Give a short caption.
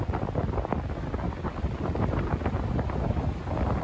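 Strong wind buffeting the microphone: a loud, low rushing noise that rises and falls with the gusts.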